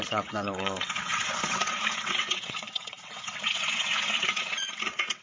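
Water pouring from a hand pump's spout into a plastic bucket, a steady rush that cuts off abruptly just before the end.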